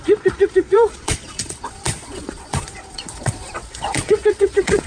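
Machete chopping into a hard-rinded calabaza squash on the ground: about six sharp blows, one every second or less. Chickens cluck in quick runs of short repeated calls near the start and again from about three and a half seconds in.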